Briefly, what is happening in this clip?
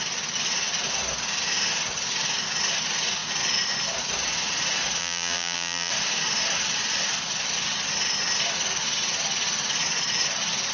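Hand-held immersion blender running steadily in a glass, whipping heavy cream with coffee toward stiff peaks.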